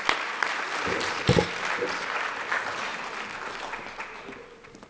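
Audience applauding. A few loud, close claps from one person near the microphone come in the first half second, and the applause fades out over about four seconds.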